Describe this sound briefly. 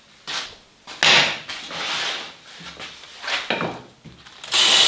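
Woodworking at a bench.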